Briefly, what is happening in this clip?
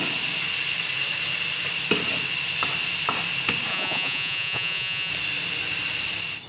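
Steady hiss with a thin high tone, with a few light taps and clicks of a knife and hands on a wooden cutting board.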